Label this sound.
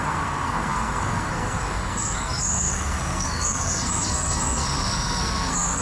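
bird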